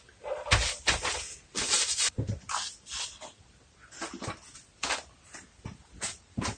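Irregular rustles, light knocks and scrapes of workbench handling: a guitar body and a mixing board being set down on a paper-covered bench. Near the end comes the scrape of a spreader working body filler on the board.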